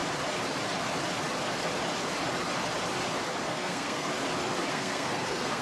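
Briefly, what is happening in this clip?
Steady, dense noise of screw-blank cold-heading machines running, feeding wire and heading it into screw blanks. No single beat stands out.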